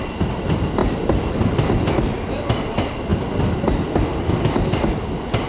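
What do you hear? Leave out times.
Coaches of the Cassiopeia sleeper express rolling past, their wheels beating out a regular clickety-clack over the rail joints.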